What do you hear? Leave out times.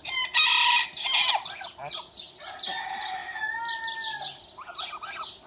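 Chickens calling and clucking, with several louder calls in the first two-thirds, over constant fast chirping of small birds.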